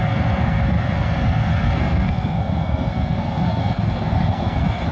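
John Deere combine harvester running steadily while harvesting corn, a continuous low rumble with a steady hum.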